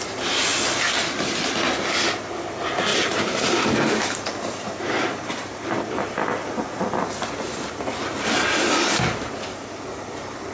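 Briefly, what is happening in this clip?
Cardboard box being handled by hand: scraping and rubbing as it is turned.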